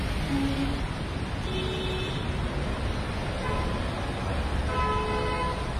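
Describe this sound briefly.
Steady hiss of heavy rain and traffic on a waterlogged road, with a few short vehicle horn toots.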